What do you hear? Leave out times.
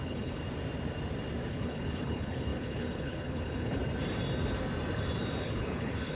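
Steady rumble and rolling noise inside a Mumbai Metro MRS-1 train car (BEML-built, with Hitachi SiC inverters and permanent-magnet motors).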